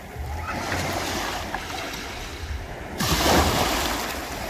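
Small sea waves breaking and washing up a pebbly shore, with a louder wash of surf about three seconds in. Wind rumbles on the microphone underneath.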